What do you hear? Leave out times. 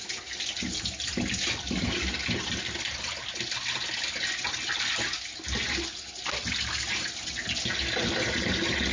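Steady hiss of a gas stove burner heating a nonstick tawa, with a few soft knocks and handling sounds as flour rotis are laid on the pan and lifted off.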